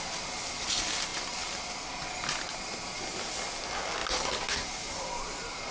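Aluminium foil and plastic takeout packaging crinkling as it is handled. About three and a half seconds in come two sharp plastic snaps, a little under half a second apart, as the clear lid is pulled off a round takeout container.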